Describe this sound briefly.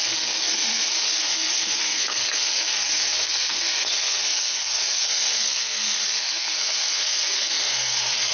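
Onion paste sizzling steadily in hot oil in a kadai, with a metal spatula stirring and scraping it across the pan.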